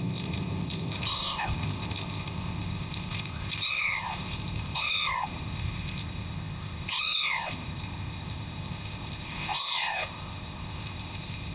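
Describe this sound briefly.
A kitten meowing again and again.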